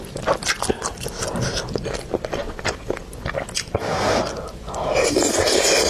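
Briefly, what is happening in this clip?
Close-miked wet eating sounds.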